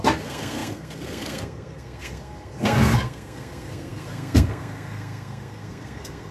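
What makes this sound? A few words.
sewing machine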